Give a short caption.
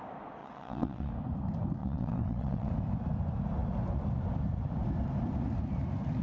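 SpaceX Super Heavy booster's 33 Raptor engines igniting for liftoff.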